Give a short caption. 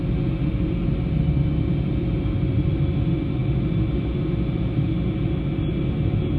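Iarnród Éireann 201 class diesel locomotive running.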